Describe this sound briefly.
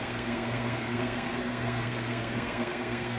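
Small battery-powered electric fan with a five-blade plastic rotor.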